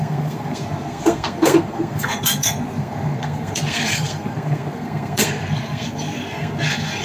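A utensil stirring noodles in a metal pot of broth, clinking sharply against the pot several times, loudest about one and a half seconds in, with short swishing stirs between. A steady low hum runs underneath.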